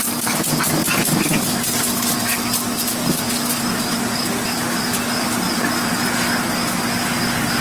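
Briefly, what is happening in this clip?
Steady, high insect chirping, pulsing evenly.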